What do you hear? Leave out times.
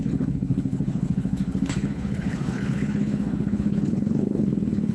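Motorcycle engine idling with a steady, rapid, even pulse, and three sharp knocks.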